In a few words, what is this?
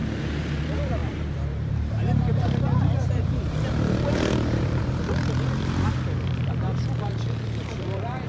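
engine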